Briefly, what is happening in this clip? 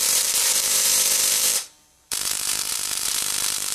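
Small spark-gap Tesla coil powered by an oil burner ignition transformer, running with a steady harsh buzz and sizzle of its roughly 8 cm sparks.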